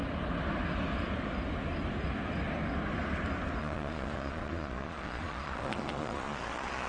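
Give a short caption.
Airbus A330-300's twin jet engines at takeoff thrust during the takeoff roll.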